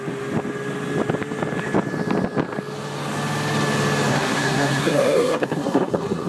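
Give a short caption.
Snowmobile engine running at a steady, nearly constant pitch while riding, with wind on the microphone and frequent short knocks.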